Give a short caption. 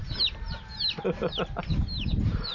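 Baby chicks peeping.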